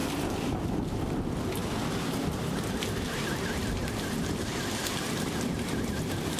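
Heavy tropical downpour pouring down steadily, with a long low rumble of thunder rolling under it.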